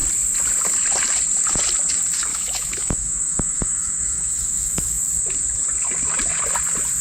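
Insects drone steadily at a high pitch, with a handful of short, sharp clicks scattered through it; the loudest clicks come in a quick cluster about three to three and a half seconds in.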